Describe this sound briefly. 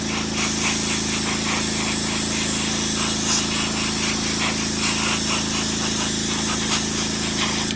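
Flat coat (matte clear varnish) sprayed onto a plastic model part: a steady hiss of spray over an even motor hum.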